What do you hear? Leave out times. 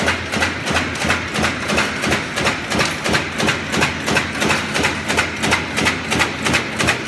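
High-speed aluminum fin press running continuously, its punch stamping aluminum foil strip into heat-exchanger fins in a fast, even rhythm of sharp clattering strokes.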